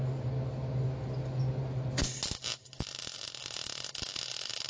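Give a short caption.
Wire-feed (MIG) welder laying a continuous bead on a steel car frame rail.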